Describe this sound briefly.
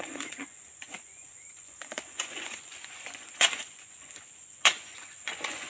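Footsteps rustling and crunching through dry fallen oil palm fronds, with several sharp snaps along the way. A steady high-pitched whine runs underneath.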